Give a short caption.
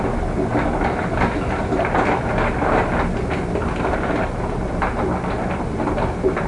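Concentrated grape juice running out of a plastic bag into a plastic fermenting pail, with the bag rustling as it is squeezed: faint, irregular pattering and small clicks.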